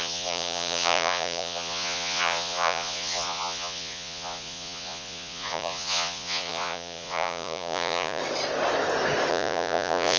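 African elephants drinking at a waterhole: repeated splashing and gushing as water is squirted from their trunks, over a steady low electrical hum and hiss, with the splashing growing denser near the end.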